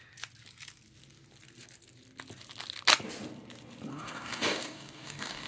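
Clear plastic packaging crinkling and rustling as board game cards are handled, with scattered small clicks and one sharp snap a little past two and a half seconds in.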